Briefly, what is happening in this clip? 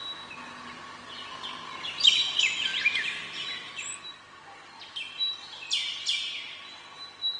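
Bassian thrush calling.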